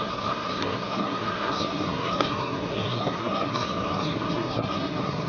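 Birds chirping now and then in short high calls over a steady background hiss.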